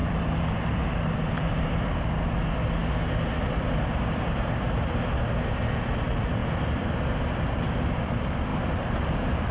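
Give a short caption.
Twin GE90 turbofan engines of a Qatar Airways Boeing 777-200LR at takeoff thrust during the takeoff roll, a loud, steady jet noise.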